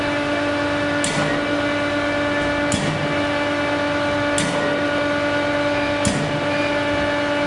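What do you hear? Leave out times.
Steady machine hum made of several held tones.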